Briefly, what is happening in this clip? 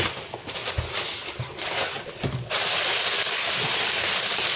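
Cardboard shipping box being opened by hand.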